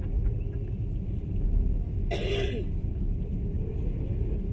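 Passenger train running, a steady low rumble heard from inside the carriage. One short burst of noise comes about two and a half seconds in.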